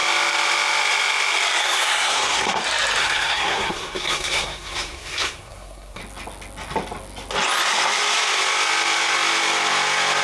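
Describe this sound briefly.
DeWalt jigsaw sawing through a pine board to cut a slot between two drilled holes, its motor running with a high whine.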